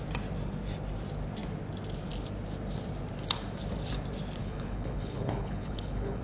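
A sheet of origami paper being folded and creased by hand: soft rustling and small crackles of the paper, with one sharper crisp click about three seconds in.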